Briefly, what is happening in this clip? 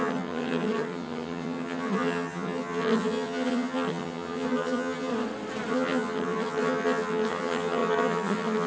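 A swarm of bees buzzing together, a steady wavering drone that runs on without a break.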